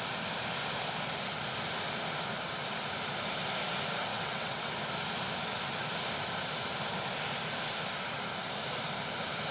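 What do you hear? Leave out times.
Westland Sea King helicopter running on the ground with its main rotor turning: its twin Rolls-Royce Gnome turboshafts give a steady high-pitched turbine whine over the engine and rotor noise.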